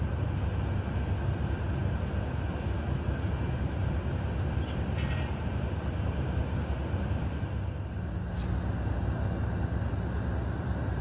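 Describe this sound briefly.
Steady aircraft turbine noise on an airport apron: a low rumble with thin, steady high whine tones over it.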